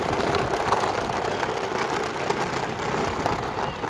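Battery-powered children's ride-on ATV driving over concrete paving: a steady noisy drone from its electric gear motor, with many small clicks and rattles from its plastic wheels and body.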